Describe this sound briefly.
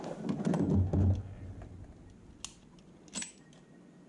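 Plastic toy guns being handled: a run of rattling, clattering plastic.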